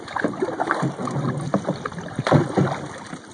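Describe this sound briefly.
Canoe paddles working on calm water: soft dips and drips of the strokes.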